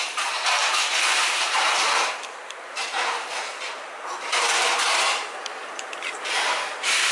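Irregular bursts of rustling and rubbing right at the microphone, the loudest about five seconds in.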